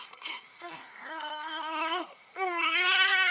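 Infant crying in a bassinet: short fussy whimpers, then two drawn-out cries of about a second each, the second louder.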